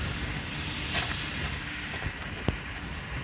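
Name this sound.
rushing noise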